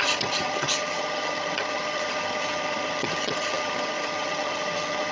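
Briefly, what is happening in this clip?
Hard plastic Rubik's cube pieces clicking and tapping against each other and on a newspaper-covered table as the cube is taken apart and handled.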